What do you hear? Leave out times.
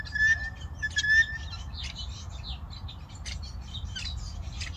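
Birds calling outdoors: many short, high chirps and clicks.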